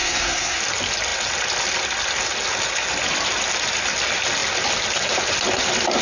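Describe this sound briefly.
Curry sauce with chicken pieces simmering in an aluminium pan on a gas hob as it is brought to the boil: a faint steady bubbling hiss broken by a few louder pops.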